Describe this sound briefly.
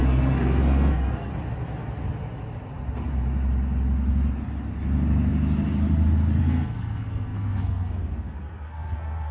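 Straight-piped diesel engine of a Peterbilt dump truck accelerating away through several gears. The exhaust note climbs and drops back at each shift, and it is loudest as the truck passes by.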